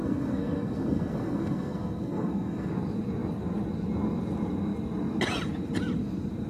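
Steady low outdoor rumble, broken about five and a half seconds in by a person's sudden cough, with a second, fainter one half a second later.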